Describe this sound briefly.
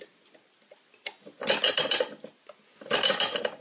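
Arbor press pressing the pins out of a spade pin connector held in locking pliers.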